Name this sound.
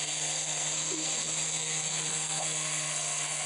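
RC helicopter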